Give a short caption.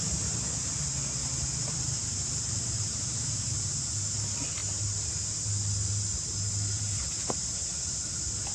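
Outdoor ambience: a steady high-pitched insect drone over a low motor-like hum that swells and fades, with a few faint clicks.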